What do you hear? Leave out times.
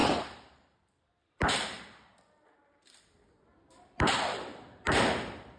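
Handgun shots fired in quick doubles and short strings, about two dozen in all.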